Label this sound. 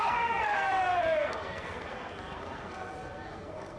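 shout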